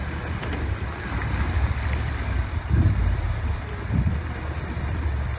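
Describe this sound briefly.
Small amphibious ATV engine running as the machine moves off through the water, with splashing.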